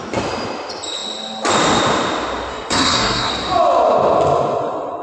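Badminton rally in a sports hall: racket strikes on the shuttlecock, the two loudest about one and a half and two and a half seconds in, each ringing out in the hall. A falling shout comes about three and a half seconds in.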